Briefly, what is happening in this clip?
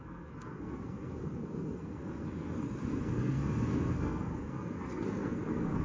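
A vehicle driving slowly over packed snow.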